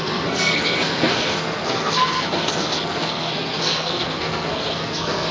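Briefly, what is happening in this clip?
A steady low hum over a background haze.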